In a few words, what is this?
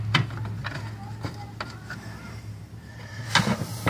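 plastic tray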